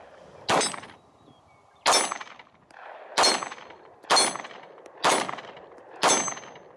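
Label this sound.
pistol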